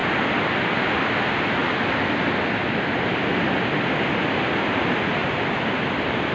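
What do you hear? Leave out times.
Ocean surf washing onto a sandy beach, a steady, unbroken hiss of breaking waves.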